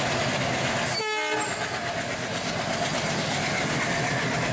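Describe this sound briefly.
WDG3A diesel-electric locomotive with its ALCo 16-cylinder engine running hard as it passes at speed hauling coaches, with the steady din of the engine and wheels on the rails.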